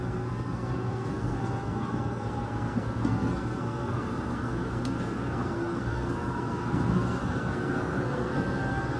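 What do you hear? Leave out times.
Rheostat-controlled Korail 1000 series electric train accelerating from a station, heard from inside the car: its traction motors give a whine of several tones rising in pitch over a running rumble that grows louder.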